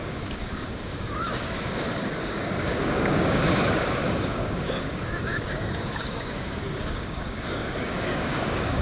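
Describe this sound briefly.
Shallow surf washing in and breaking around the wader, with wind buffeting the microphone.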